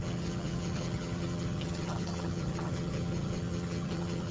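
Steady low electrical hum of aquarium pump equipment running, with a few faint ticks over it.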